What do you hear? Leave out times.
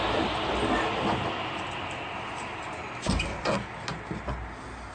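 Table saw winding down after a rip cut.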